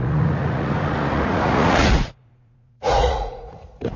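An approaching car: a rush of noise over a low steady engine note swells for about two seconds and cuts off abruptly. After a short near silence, a sudden burst of noise fades away over about a second.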